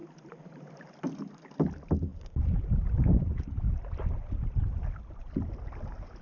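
Kayak paddle strokes with water splashing. About one and a half seconds in, heavy wind buffeting the microphone sets in as a loud, uneven low rumble over the paddling.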